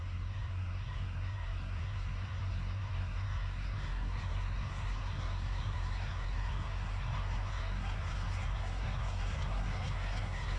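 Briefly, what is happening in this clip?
John Deere tractor's diesel engine running steadily under load while pulling a seed drill across a field.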